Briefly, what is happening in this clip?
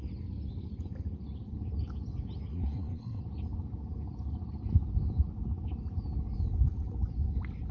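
Low, steady rumble of water and open air around a small wooden boat as a gillnet is hauled in by hand over the side, with a few small splashes. Birds chirp faintly and often in the background, and a thin, steady high-pitched tone runs throughout.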